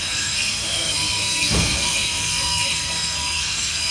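Nylon cutting cord sawing through the polyurethane adhesive bead of a bonded windscreen, a steady scratchy rubbing noise as the cord is drawn along the glass edge.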